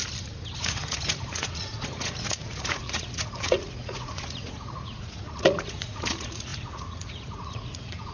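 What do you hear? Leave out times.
Handling of a cast net and the fish caught in it.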